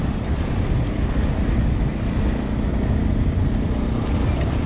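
Suzuki DR650's single-cylinder engine running steadily under way on a gravel dirt road, with heavy wind noise on the helmet camera's microphone.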